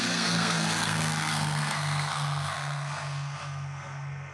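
Twin-engine propeller plane at takeoff power: a loud, steady propeller drone with a rushing noise that swells as the plane passes and then fades near the end.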